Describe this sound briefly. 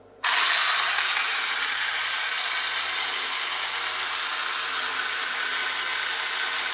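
Clockwork motor of a toy RIB's outboard running, its gears whirring steadily with the propeller spinning in air; the gears have just been sprayed with lubricant.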